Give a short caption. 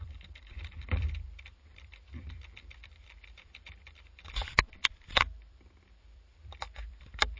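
Footsteps on a dirt track and gear rattling and knocking against a body-worn camera as its wearer moves, over a heavy, uneven low rumble of movement and wind on the microphone.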